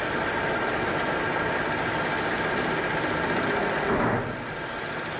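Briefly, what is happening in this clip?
Metal lathe running and turning a steel sprocket blank, a steady machine noise with cutting sound.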